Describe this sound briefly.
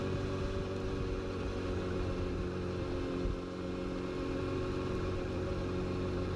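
Honda CBR1000RR inline-four sport-bike engine running hard under way.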